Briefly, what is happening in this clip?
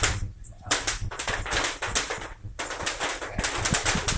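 Electric arc welding on hollow steel tubing: a dense, irregular crackling that comes in runs.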